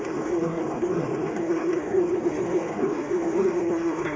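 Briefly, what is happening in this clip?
Vintage 1950s Rockwell Delta drill press running with a steady hum while it drills mounting holes in small metal lamp-socket brackets.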